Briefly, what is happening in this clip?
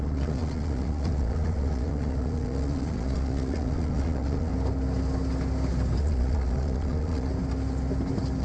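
Case 450 skid steer's four-cylinder diesel engine running as the machine drives, its engine speed shifting several times.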